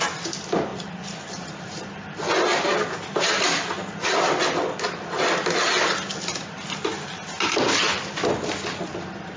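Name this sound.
straightedge scraping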